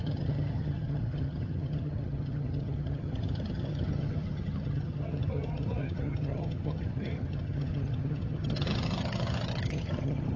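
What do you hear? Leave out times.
Harley-Davidson Dyna Low Rider's Evolution V-twin engine idling steadily at a stop.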